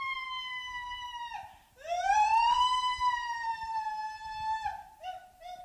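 A woman wailing in long, high-pitched cries, each swooping up, held for two or three seconds and then dropping away; the loudest comes a little after one and a half seconds in, and a shorter, lower cry follows near the end.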